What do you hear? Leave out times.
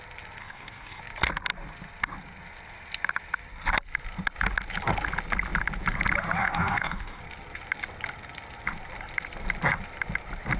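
Underwater sound through a diving camera's housing.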